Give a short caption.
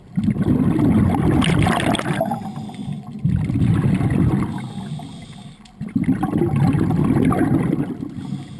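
Scuba diving breathing heard underwater close to the diver.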